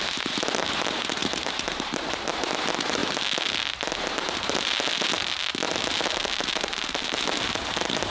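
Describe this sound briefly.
Dozens of multi-shot aerial sky-shot fireworks going off together: a dense, unbroken barrage of launch thumps and crackling bursts.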